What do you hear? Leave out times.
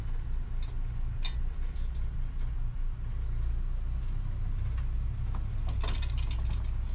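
Boat engine running steadily at low speed while the boat is steered off a dock, with a few short knocks along the way.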